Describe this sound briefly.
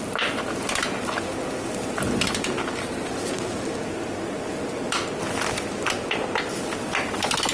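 Torque wrench ratcheting on the shift motor's bolts, making scattered sharp metallic clicks, single and in short clusters, as the bolts are brought to 13 foot-pounds.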